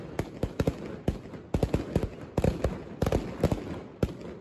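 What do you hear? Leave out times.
Mascletà firecrackers going off in rapid, dense volleys of bangs.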